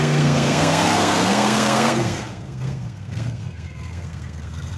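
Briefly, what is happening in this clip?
Pickup truck's engine revving hard through a mud pit, its pitch rising and falling.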